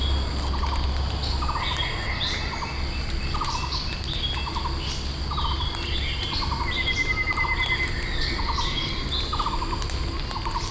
桃米里, Puli Township, Nantou County - the morning
Traffic Sound, Chicken sounds, Bird sounds, Water droplets fall foliage
Puli Township, 水上巷, 21 April 2016, 05:27